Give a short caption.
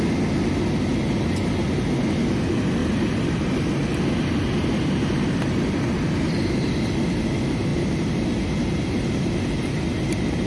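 Steady cabin noise inside a jet airliner in the climb: engine and airflow rumble heaviest in the low end, with a faint steady whine above it.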